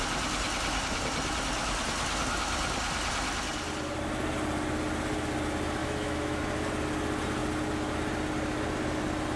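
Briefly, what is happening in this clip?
Caterpillar 3208 V8 diesel engine of a New Holland 1890 forage harvester running steadily on a test run with a newly installed radiator.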